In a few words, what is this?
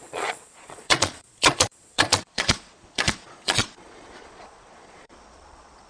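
staple gun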